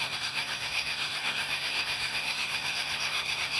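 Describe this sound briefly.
LGB G-scale model trains running on overhead shelf track, a steady rasping mechanical sound that goes on without a break.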